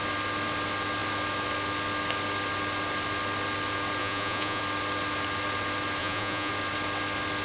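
Steady electrical hum with a background hiss and a couple of faint ticks.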